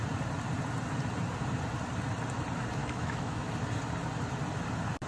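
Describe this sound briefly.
Steady machine hum and rushing noise from a running motor, with small shifts in level where the footage is cut.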